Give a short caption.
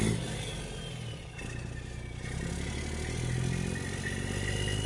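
Straight-piped Detroit Diesel Series 60 turbo-diesel inline-six in an old Freightliner yard truck, heard from the cab with the stack ending just above the door.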